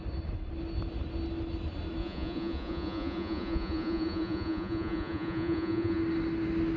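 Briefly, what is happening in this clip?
Jet airliner engines at an airport.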